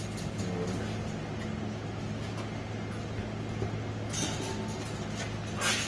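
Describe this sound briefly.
Wire crate rattling and clicking a handful of times as a pole is worked through its bars.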